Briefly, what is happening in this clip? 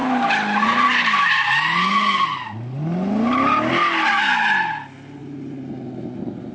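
Corvette C7 Stingray's V8 revving up and down over and over as the rear tyres squeal and skid through donuts and drifts. It comes in several loud bursts with short lulls between them.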